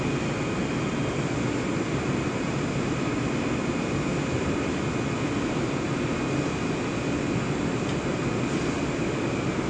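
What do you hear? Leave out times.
HDPE blown film extrusion line running: a constant drone of motors and blowers with a few faint steady whines on top.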